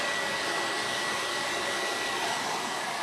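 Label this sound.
hair dryer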